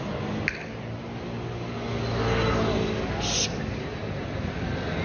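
Motor scooter engine passing through the underpass below, swelling and then fading, over a murmur of crowd voices. There is a sharp click about half a second in and a short hiss just past the middle.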